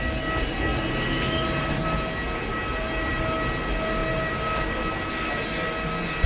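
Steady low machinery drone with several high, steady whining tones over it, heard at the door of a parked airliner and in the enclosed jet bridge. There is one small click near the end.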